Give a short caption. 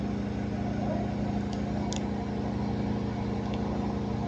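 A steady low mechanical hum with a few faint clicks scattered through it.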